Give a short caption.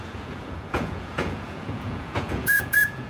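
Train wheels clicking over rail joints while rolling.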